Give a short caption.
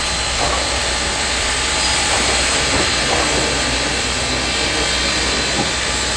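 Steam locomotive No. 97, a 1923 ALCO, letting off a steady hiss of steam, with a few faint knocks now and then.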